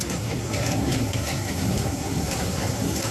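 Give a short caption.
Cable-recycling machinery running with a steady low hum. Over it is a dense, irregular rattle of small clicks as shredded coax-cable granules fall onto a screen.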